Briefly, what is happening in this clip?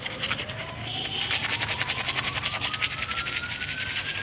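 Toothbrush scrubbing teeth: a rapid, scratchy brushing that comes and goes in spells.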